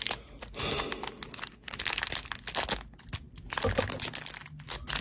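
Thin clear plastic protective film crinkling and crackling as hands pull and work at it on an action figure's arm, in irregular bursts of rustling.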